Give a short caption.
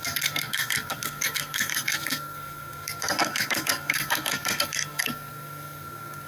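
A pet rat gnawing and crunching a hard biscuit held in its paws.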